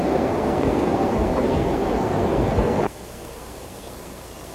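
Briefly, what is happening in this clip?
Flowing stream water around a wading angler: a steady rushing with a few faint ticks.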